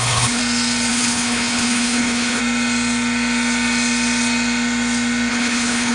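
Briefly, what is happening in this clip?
Mini wood lathe motor running steadily with a hiss as sandpaper is held against the spinning pen blanks.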